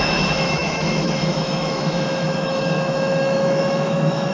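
Twin electric ducted fans of a radio-controlled A-10 model jet whining steadily in flight, the pitch dipping slightly in the first second, then holding.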